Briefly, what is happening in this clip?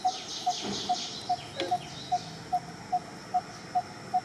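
Birds calling.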